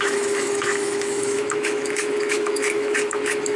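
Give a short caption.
Sweet corn sizzling in a small frying pan while a wooden spoon stirs it and clicks against the pan, over a steady low hum.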